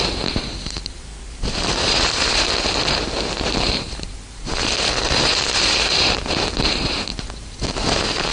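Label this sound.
crackling noise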